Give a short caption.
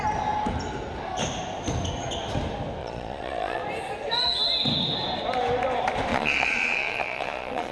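Basketball game in a gymnasium: a ball dribbling on the hardwood floor amid the shouts and chatter of players, coaches and spectators, echoing in the hall.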